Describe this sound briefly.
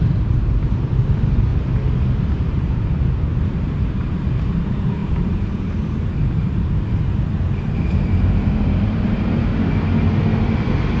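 City road traffic passing.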